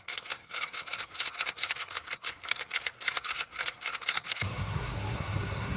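Rapid, uneven typewriter-like key clicks, several a second, that stop about four and a half seconds in. A steady hiss with a low rumble then takes over as garlic fries in oil in a wok.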